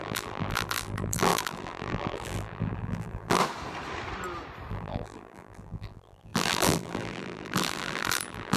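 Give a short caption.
Rifle fire on a shooting range: well over a dozen sharp reports at uneven intervals, some in quick clusters, each with a short ringing tail, from several shooters firing at once. Among them are shots from a bolt-action M1903A3 Springfield in .30-06.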